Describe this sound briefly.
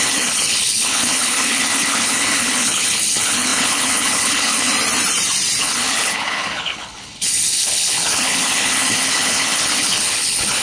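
Airless paint spray gun spraying paint onto a brick wall.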